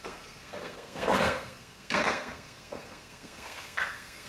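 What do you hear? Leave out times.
Vintage 1/24 slot car with a padlock-type motor stuttering on the track: several short, irregular bursts of motor whir and rattle as its stiff steel pickup braid makes and loses contact with the rails.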